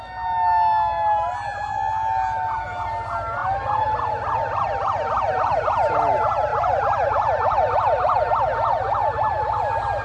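Several megaphone sirens sounding at once: overlapping wails, a fast yelp of about four sweeps a second and a steady high tone.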